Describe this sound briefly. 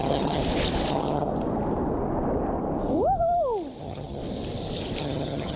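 Sea surf and wind as a steady rushing noise.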